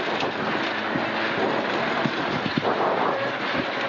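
Cabin noise of a gravel rally car driven hard: the engine running under load, with stones and gravel drumming on the underbody and the chassis rattling and knocking irregularly over the rough road. The car sits low on its asphalt setup and its shock absorbers are worn out, so it hits the ground underneath.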